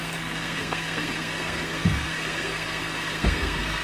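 Electric blender motor running at a steady speed, mixing a thin crepe batter in its jar, with two low thumps about two and three and a half seconds in.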